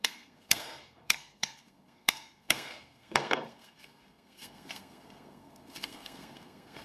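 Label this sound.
hammer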